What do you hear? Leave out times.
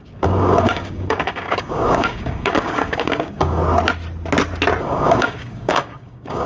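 Skateboard trick attempted over and over on asphalt: many sharp tail pops and the board clacking down onto the pavement, with wheels rolling in between. These are attempts at a late shove-it that keeps failing to land.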